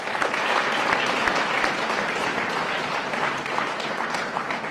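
Audience applauding: dense, steady clapping that eases slightly toward the end and then cuts off abruptly.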